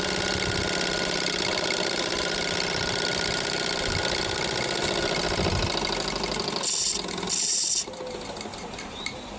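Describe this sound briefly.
Small Mamod live-steam traction engine running fast.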